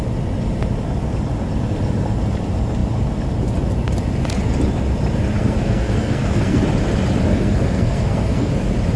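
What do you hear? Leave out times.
Steady low rumble of an SUV's engine and tyres on brick paving, heard inside the cabin while driving slowly.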